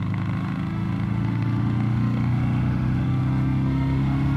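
Royal Enfield Classic 350 Reborn's 349 cc single-cylinder engine, fitted with a DNA stage 2 performance air filter, pulling hard under acceleration from about 60 to 80 km/h. Its note climbs slowly and steadily in pitch with the revs.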